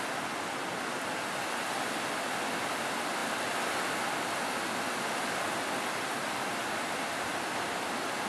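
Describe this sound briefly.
Heavy rain pouring down onto roofs: a dense, even hiss of falling water.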